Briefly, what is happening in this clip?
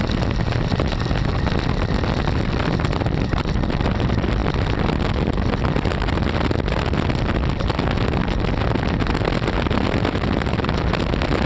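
350 small-block Chevy V8 of a trike running steadily while cruising at road speed, with wind rushing over the microphone.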